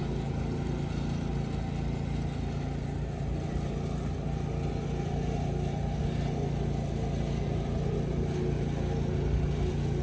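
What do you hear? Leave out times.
A small engine running steadily at a constant speed, its pitch unchanging throughout.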